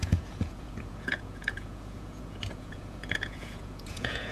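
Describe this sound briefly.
Small scattered clicks and light scrapes: a 46 mm Kenko UV filter being unscrewed from a camcorder's lens thread and handled.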